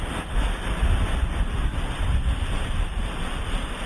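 Wind buffeting the microphone: a loud, gusty rumble over a steady hiss.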